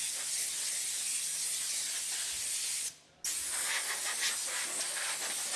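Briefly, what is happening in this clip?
Compressed-air blow gun releasing a steady hiss as it blows dust off machinery.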